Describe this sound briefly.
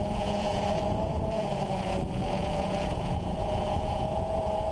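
DJI Phantom FC40 quadcopter's four electric motors and propellers humming steadily, heard from the GoPro mounted on the aircraft.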